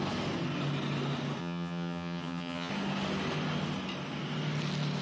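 A motor vehicle engine running close by, a steady low hum that swells and eases slightly, with a few faint clicks over it.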